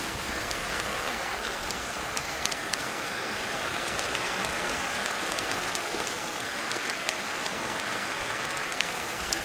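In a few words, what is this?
rain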